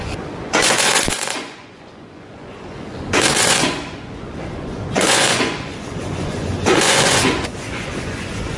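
MIG welder tack-welding steel reinforcement plates onto a car's strut tower: four short bursts of arc crackle, each about half a second long, with pauses between them.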